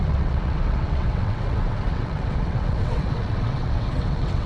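Diesel engine of a coach bus running low and heavy as the bus pulls slowly past at close range.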